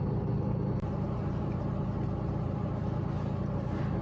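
A steady low hum, with a brief dropout about a second in.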